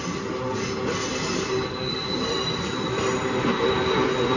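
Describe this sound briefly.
Loaded iron-ore gondola wagons rolling past close by: steady rumble of steel wheels on the rails, with irregular clatter and thin high-pitched wheel squeals that come and go.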